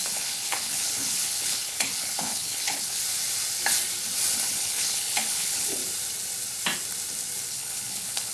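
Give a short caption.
Onion, tomato and chilli-powder masala sizzling in hot oil in a pan, with a utensil scraping and clicking against the pan as it is stirred.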